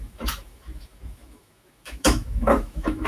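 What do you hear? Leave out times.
LEGO pieces and a large LEGO model being handled on a table: plastic clatter, clicks and knocks in several bursts with quiet gaps between.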